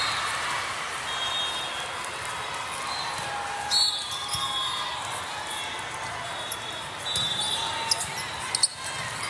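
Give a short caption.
Volleyball play in a large echoing hall: a steady din of many voices and shouted calls, with the ball being hit and bounced a few times and short high squeaks now and then from the court.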